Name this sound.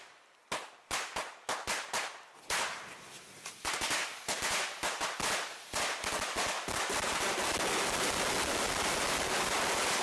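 firecracker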